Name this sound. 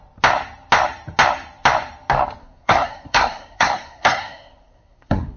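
hammer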